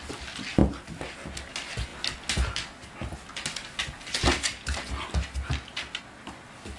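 A Siberian Husky and a Czechoslovakian wolfdog play-fighting: irregular scuffles and thumps of paws and bodies on a wooden floor, with panting and short whines.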